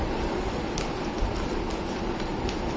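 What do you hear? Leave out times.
Sheet of paper being folded and creased by hand, with scattered soft crinkles and clicks, over a steady background hum.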